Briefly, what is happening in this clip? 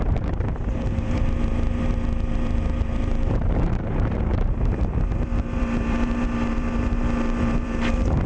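Trane XL20i 3-ton heat pump outdoor unit running in heating mode: a steady rush of air from the condenser fan, with the hum of its dual Climatuff reciprocating compressors growing stronger several times.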